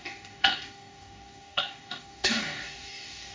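A man laughing excitedly in short breathy bursts, about six over a few seconds.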